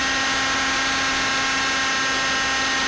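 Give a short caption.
Model helicopter's motor and rotor running at a steady speed in flight, picked up right on board: a loud, constant whine of several tones that holds its pitch throughout.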